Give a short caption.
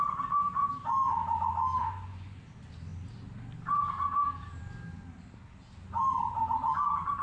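Caged zebra doves (perkutut) answering each other with rapid, pulsing coos.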